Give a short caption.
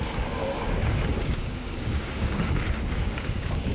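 Specialized Turbo Levo e-mountain bike rolling over a rough rocky trail: tyres crunching on gravel with frequent short knocks and rattles, over a steady rumble of wind on the microphone.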